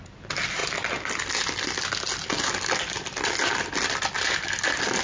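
Foil wrapper of a Panini Champions League trading-card packet crinkling as it is torn open, starting about half a second in and going on as a dense crackle.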